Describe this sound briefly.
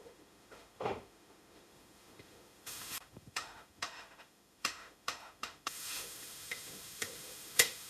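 Diced vegetables frying in a steel pan, a spoon scraping and tapping the pan as they are stirred.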